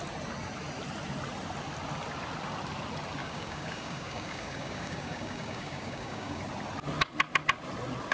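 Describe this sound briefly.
Large kitchen knife slicing a red onion on a wooden cutting board.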